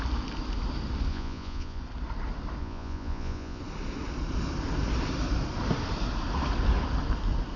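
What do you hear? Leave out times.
Breaking waves and surf churning around a sea kayak in rough seas, with wind buffeting the microphone as a steady low rumble.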